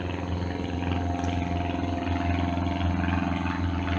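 Diesel locomotive engine running with a steady low drone.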